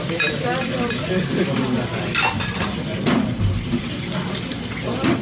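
Small ceramic plates being handled and set down, with a handful of sharp clinks, over the steady chatter of a full restaurant.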